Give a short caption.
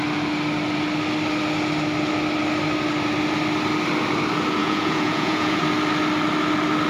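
A Solis 50 tractor's diesel engine running steadily while it drives a tractor-drawn Makreis coffee harvester, with the harvester's machinery adding to the steady mechanical noise.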